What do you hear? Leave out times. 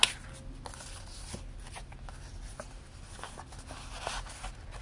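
Paper and cardstock being handled.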